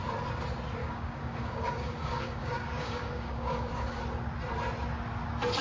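Steady low outdoor rumble with a faint hum. Near the end a quick run of light clinks begins, like a utensil against a metal pot.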